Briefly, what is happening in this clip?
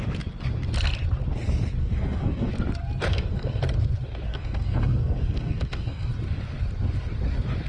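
Wind buffeting the microphone of a bike-mounted camera over the rumble of a cyclocross bike riding across bumpy grass, with sharp rattles and knocks from the bike a few times.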